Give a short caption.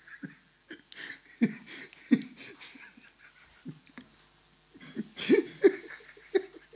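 A man laughing in several separate bouts, with quiet, breathy pauses between them.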